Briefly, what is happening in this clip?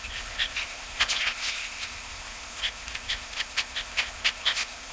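TWSBI ECO fountain pen with an extra-fine nib scratching across 75 g paper, writing Japanese characters in quick, faint strokes.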